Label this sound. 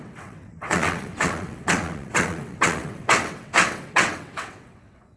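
hammer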